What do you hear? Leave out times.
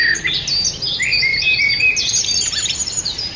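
Several songbirds singing at once, a busy chorus of quick chirps and whistled phrases, with a rapid trill now and then.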